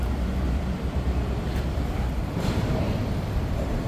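Steady low rumble of running vehicle engines and road traffic, with a couple of faint clicks midway.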